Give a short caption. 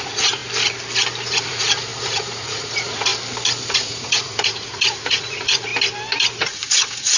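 Hand-cranked rotary saag cutter chopping mustard greens.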